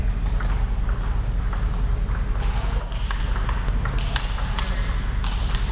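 Table tennis rally: the celluloid ball ticking off paddles and table about every half second, over a steady hall hum.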